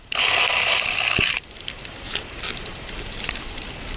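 Wood campfire crackling, with scattered sharp pops. A louder rustling hiss runs from just after the start to about one and a half seconds in.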